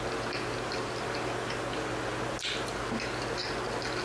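A person chewing food quietly, with soft wet mouth clicks and smacks scattered throughout. A sharper click comes about two and a half seconds in.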